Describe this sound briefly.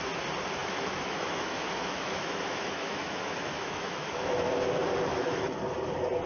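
O scale model tank cars rolling fast along the track, a steady rushing rumble of wheels on rail.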